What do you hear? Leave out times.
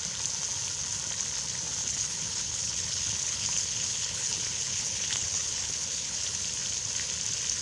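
Bacon sizzling in a cast-iron Dutch oven over a wood campfire: a steady hiss with a few faint crackles from the fire.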